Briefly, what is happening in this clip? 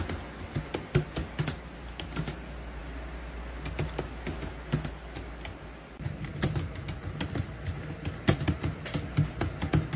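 Typing on a compact external computer keyboard: irregular key clicks in quick runs, with short pauses between them.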